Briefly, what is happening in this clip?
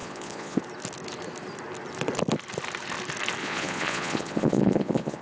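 Bicycle riding on a paved path: a steady rush of wind and rolling noise with irregular knocks and rattles.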